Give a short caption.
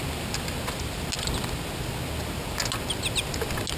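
Small birds, American goldfinches and a black-capped chickadee, pecking and cracking seed in a clear plastic window feeder: scattered sharp clicks and taps.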